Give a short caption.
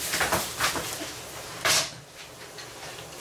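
Kitchen knife knocking against a wooden cutting board as a cantaloupe is cut: sparse sharp taps, about a dozen.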